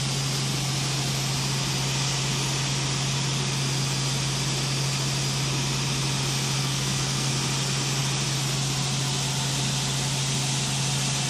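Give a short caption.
Robinson R44 helicopter in flight, heard from inside the cabin: a steady drone of the piston engine and rotor.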